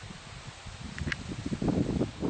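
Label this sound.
crossbow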